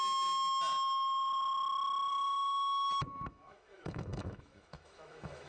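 Loud, steady, high-pitched howl of microphone feedback through a public-address system, cutting off abruptly about three seconds in. A few knocks follow.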